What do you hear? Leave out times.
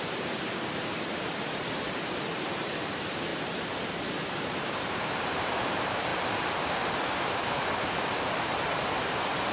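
Waterfall and rushing water.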